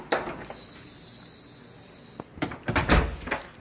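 A room door being shut: a click, then a cluster of knocks with a heavy thump about three seconds in.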